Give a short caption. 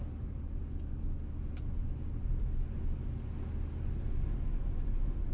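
Car driving at a steady pace: a continuous low engine and road rumble with a steady drone.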